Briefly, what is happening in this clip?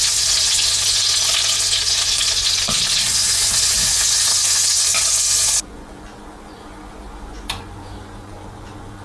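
A steak sizzling and spitting as it fries in hot foaming butter in a non-stick pan.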